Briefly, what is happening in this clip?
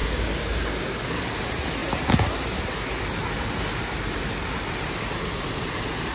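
Steady rush of water pouring over a spillway.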